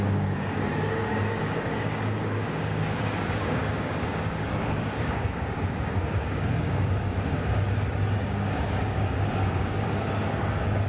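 JR Shikoku 2700 series diesel multiple unit pulling out and moving away down the line: a steady low diesel engine drone over wheel and rail noise, easing off slightly near the end.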